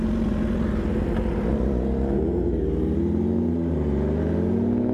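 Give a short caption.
Kawasaki ZX-10R inline-four engine from the rider's seat.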